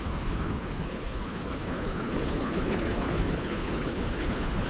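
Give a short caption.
Ocean surf breaking on a sandy beach, a steady wash of waves, with wind buffeting the microphone.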